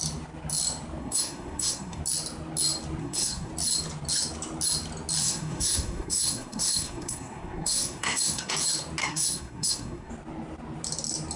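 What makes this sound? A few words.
ratchet wrench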